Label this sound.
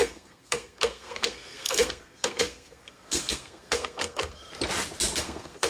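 ratchet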